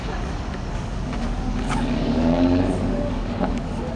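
City street traffic: a steady low rumble of cars and a bus, with one vehicle running louder for a couple of seconds near the middle.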